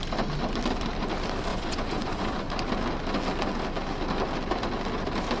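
Rain falling steadily on the car's roof and windows, heard from inside the cabin as a constant hiss with many small ticks.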